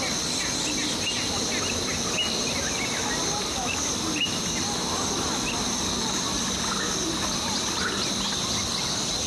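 Small birds chirping in short, falling notes over a steady, high-pitched insect chorus; a few louder chirps stand out in the first half.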